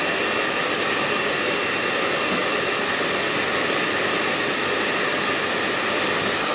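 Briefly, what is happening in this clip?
Handheld hair dryer blowing steadily, a continuous rush of air with a faint steady whine in it.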